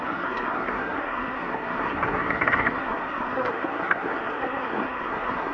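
Steady rain falling, a continuous even hiss. A little past one and a half seconds in comes a short, rapid creak of wood, and a little later a single sharp pop.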